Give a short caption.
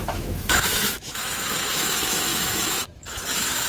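Power drill running in reverse with a left-hand drill bit, grinding into the snapped threaded stud of a car antenna stuck in its roof-mount base. The drill runs steadily and stops and restarts several times.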